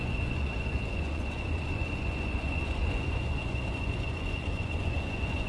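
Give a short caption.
English Electric Class 40 diesel locomotive at work: its steady, high turbocharger whistle sounds over a low engine and wheel rumble, heard from a carriage as the train moves along the platform.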